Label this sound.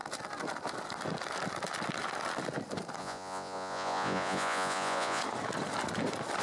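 knocks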